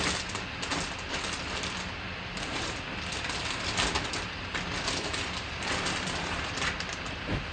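Clear plastic bag crinkling and rustling in the hands as it is unwrapped from a folded football jersey, with an irregular run of small crackles.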